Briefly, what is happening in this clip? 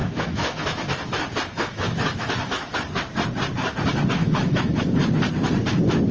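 Exhaust of two steam locomotives, NSW C36 class 3642 and D59 class 5910, working hard up a steep grade: a fast, even stream of sharp chuffs with hiss.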